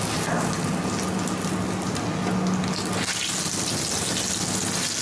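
Egg-and-flour coated chicken drumstick sizzling in shallow hot oil in an aluminium kadai, the sizzle swelling about three seconds in as it is pressed with a steel spatula, with a brief knock about half a second in.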